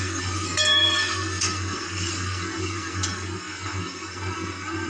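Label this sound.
spatula and wok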